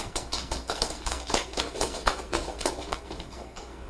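Light applause from a small seated audience: scattered hand claps, several a second, fading out near the end.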